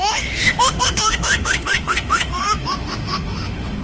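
High-pitched laughter in a quick run of rising squeals, several a second, lasting about two and a half seconds.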